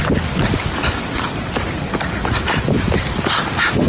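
Running footsteps on a dirt trail: a quick, regular beat of shoe strikes, about three a second.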